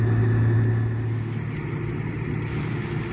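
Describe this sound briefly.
Claas Mega 360 combine harvester running steadily under load while harvesting sunflowers, a loud continuous engine and machinery drone.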